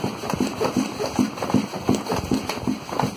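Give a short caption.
Schwinn compact foot pump being worked with the foot in a fast, even run of strokes, each a short knock, inflating a bicycle tire toward 40 psi.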